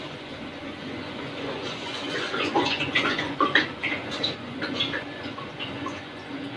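Soaked, washed Gobindobhog rice sizzling in hot oil in a steel kadai, a steady hiss that breaks into a burst of crackling and clicks about two and a half to three and a half seconds in.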